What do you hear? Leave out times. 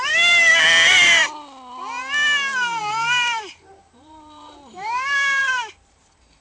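Two domestic cats yowling at each other in an aggressive standoff: a series of about five long, wavering, rising-and-falling howls with short gaps.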